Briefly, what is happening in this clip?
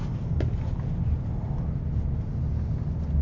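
A steady low machine hum.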